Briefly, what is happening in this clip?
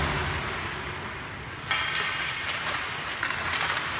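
Ice hockey play on a rink: skate blades scraping on the ice and sharp knocks of puck and sticks against the boards.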